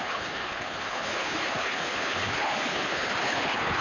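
Sea surf washing on the shore, a steady rushing that swells near the end, with wind on the microphone.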